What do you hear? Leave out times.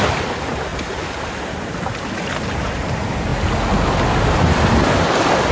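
Sea waves breaking and washing onto a sandy beach.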